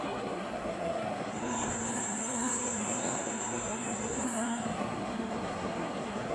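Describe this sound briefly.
N700A Shinkansen train (N700 series 1000, 16 cars) pulling into the station and slowing to a stop.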